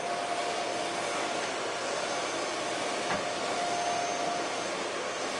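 Festool CT Sys dust extractor running at a steady pitch, its motor whining over rushing air as the wand vacuums the floor, with one light knock about three seconds in.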